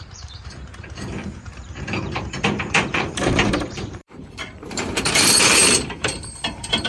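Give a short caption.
JCB JS205 excavator cab door being unlatched and opened, with clunks, rattles and rustling as someone climbs into the cab over a low steady rumble.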